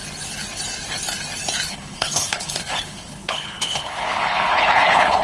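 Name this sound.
mortar and pestle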